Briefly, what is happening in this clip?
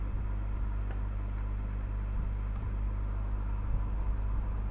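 Steady low electrical hum with a faint hiss, unchanging throughout, with a few faint clicks.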